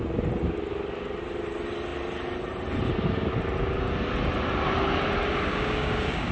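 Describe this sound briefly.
Boeing 737-800's CFM56 jet engines just after touchdown.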